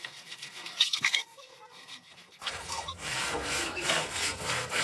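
Handsaw cutting a wooden board with repeated back-and-forth rasping strokes, which start about halfway in and then keep an even rhythm. A short loud clatter comes about a second in.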